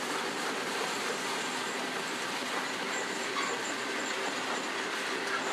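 Union Pacific freight train of flatcars loaded with armoured military vehicles rolling past close by: a steady noise of steel wheels running on the rails, with a faint clicking over the rail joints.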